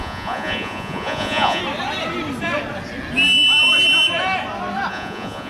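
Referee's whistle, one steady blast of just under a second about three and a half seconds in, signalling that the free kick may be taken.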